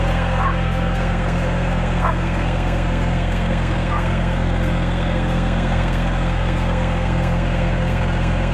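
An engine running steadily at an even speed, with a few faint short rising squeaks over it.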